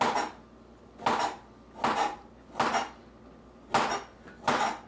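Kitchen knife chopping through a carrot onto a plastic cutting board: six sharp knocks at an even, unhurried pace, a little under one a second.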